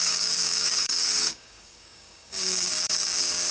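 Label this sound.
engraving drill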